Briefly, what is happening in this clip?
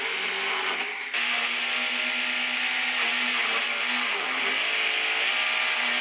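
Electric drill boring a 3/4-inch hole through pine boards: a steady motor whine over the hiss of the bit cutting into the wood.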